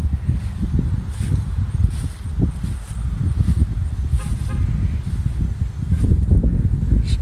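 Wind buffeting a handheld camera's microphone as an uneven low rumble, with soft footsteps through grass.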